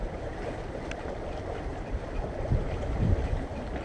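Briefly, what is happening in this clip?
Steady, low outdoor background noise with a few scattered small clicks. One sharp click.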